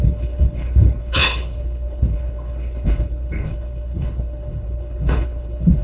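Eating sounds: chewing spaghetti and meatballs with soft mouth noises, and a few light clicks of a metal fork against a ceramic plate. A faint steady hum runs underneath.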